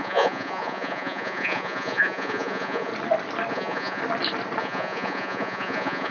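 Shrimp and vegetable curry simmering in a pan, its thick gravy bubbling with many small pops, and two sharper pops about half a second and about two seconds in.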